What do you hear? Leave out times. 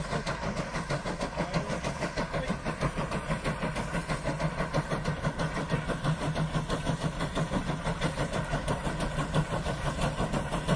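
Heritage train approaching and passing at a distance, a steady running sound with a quick regular beat that grows gradually louder.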